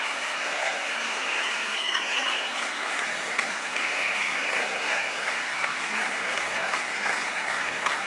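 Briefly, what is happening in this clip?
Crowd applauding steadily, with a few voices calling out over it.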